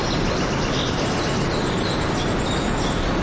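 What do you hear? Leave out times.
Wild birds chirping and singing over a faint, steady background hiss.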